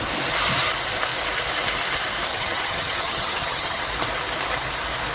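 A pan of chicken and cauliflower curry sizzling steadily: an even hiss with a few faint ticks.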